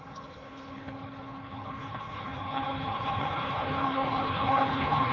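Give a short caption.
Diesel locomotives hauling a coal train, approaching and running onto a bridge: an engine drone with a steady whine of several tones, growing steadily louder.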